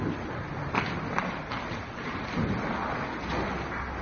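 Soft rustling and a couple of small clicks of Bible pages being turned in a quiet room, over low room noise.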